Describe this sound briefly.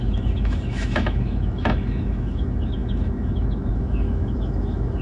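Chicks and ducklings peeping faintly.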